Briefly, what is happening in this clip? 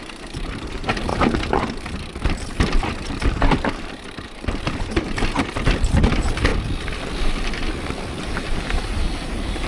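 Orbea Rise e-mountain bike ridden over a rocky dirt singletrack: tyres crunching on gravel and stones, with frequent rattles and knocks from the bike over bumps.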